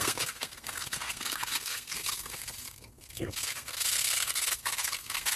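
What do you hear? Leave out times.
A small metal valve-rocker shim being rubbed around a roll of oiled 500-grit sandpaper to deburr and true it. The sound is a hissing, scratchy rasp in uneven strokes.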